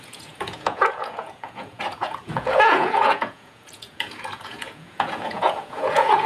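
A steel spoon stirring rice, soya chunks and vegetables in water in an open pressure cooker: liquid sloshing with clinks of the spoon against the pot, in several spells of stirring.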